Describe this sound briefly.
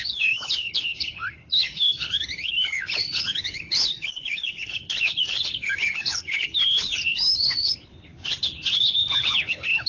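Oriental magpie-robin singing continuously and loudly.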